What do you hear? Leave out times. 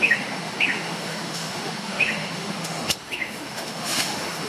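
A bird chirping: five short calls in the first part, each a quick pair of high notes stepping down in pitch, over a faint steady hiss.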